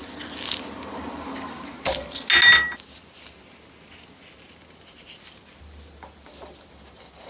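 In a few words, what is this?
angle grinder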